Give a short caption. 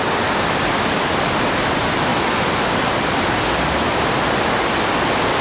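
A river in flood, its fast muddy water rushing past buildings: a loud, steady rush of water.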